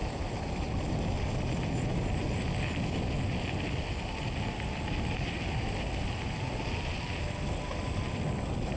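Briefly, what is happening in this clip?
Wind buffeting the microphone of a camera riding on a moving bicycle: a steady low rumble.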